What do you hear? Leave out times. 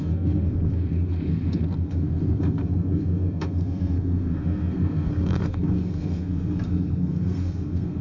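Steady low rumble and hum of a gondola cable car cabin riding along its cable, heard from inside the cabin, with scattered clicks and knocks.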